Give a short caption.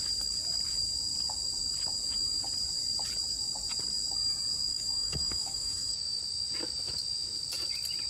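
Steady high-pitched droning of forest insects.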